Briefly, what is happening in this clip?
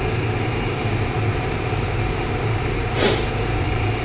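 A steady low mechanical hum, like an engine idling.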